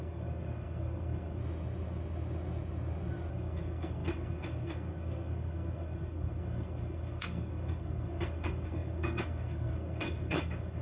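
A metal utensil stirring dry flour batter in a glass mixing bowl, with scattered sharp clinks against the glass, over a steady low hum.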